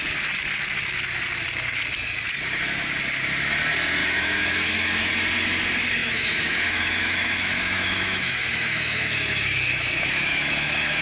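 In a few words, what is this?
quad bike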